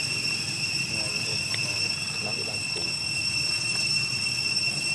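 Steady, unbroken high-pitched insect drone, with a few faint short low sounds underneath.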